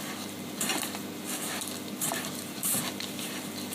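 Hands kneading crumbly biscuit dough of flour, sugar, eggs and softened butter in a stainless steel bowl: faint, scattered soft crackles and light taps as the fingers squeeze the mixture and brush the bowl.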